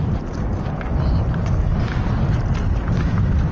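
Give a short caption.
Footsteps on stone paving with wind rumbling on the microphone while walking.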